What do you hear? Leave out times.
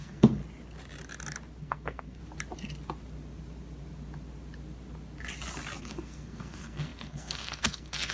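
Plastic wrapping crinkling and rustling in bursts as a pebbled leather hobo bag is handled.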